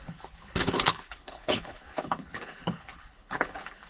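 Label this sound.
footsteps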